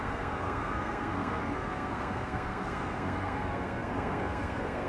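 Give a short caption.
Running sound of a Kintetsu 2430-series electric train heard aboard its motor car: a steady rumble of wheels on rail with a steady whining tone over it.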